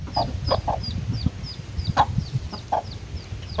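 A hen clucking softly among rapid high peeps from a duckling, each peep falling in pitch, about three a second. The hen appears to be mothering ducklings she has adopted.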